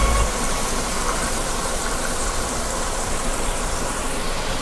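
Chicken pieces sizzling steadily in hot oil in a pot, with sautéed onion, garlic and ginger.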